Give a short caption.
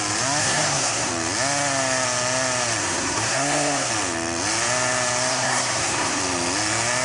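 Gasoline chainsaw cutting into a large tree trunk at high revs.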